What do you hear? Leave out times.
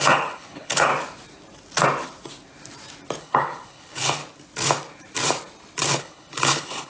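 Kitchen knife chopping a brown onion on a wooden chopping board.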